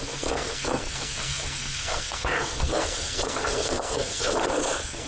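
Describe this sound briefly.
Close-miked eating of chewy noodles in chili-oil broth.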